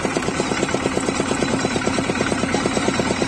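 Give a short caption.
Motorised sugarcane juice crusher running, its steel rollers squeezing sugarcane stalks, with a fast, even rhythmic clatter throughout.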